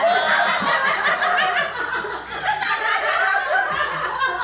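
A group of women and girls laughing together, several voices overlapping throughout.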